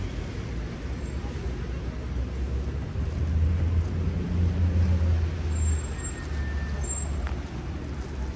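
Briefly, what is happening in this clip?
Street traffic on a rain-wet road.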